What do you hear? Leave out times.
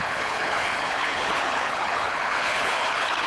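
Small waves lapping on a stony beach: a steady wash of water.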